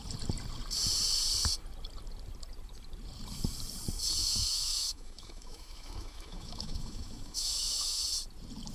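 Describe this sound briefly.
Underwater sound of a scuba diver breathing through a regulator.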